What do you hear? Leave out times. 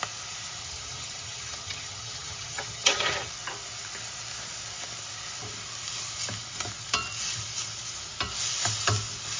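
Ground pork sizzling in oil in a stainless steel pot, a steady frying hiss.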